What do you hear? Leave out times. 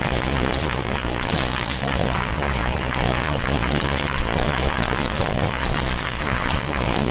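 Heavy wind rumble on the microphone mixed with water rushing and spray under a 115-litre Fanatic Falcon slalom windsurf board planing over choppy water, with constant small slaps of chop against the hull.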